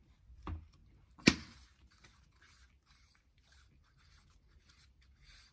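Handling sounds of gloved hands working an oiled engine piston: a few light knocks, with a sharp knock about one and a half seconds in as the oil bottle is set down on the workbench, then faint rustling and rubbing of the gloves on the piston as it is turned to spread the oil.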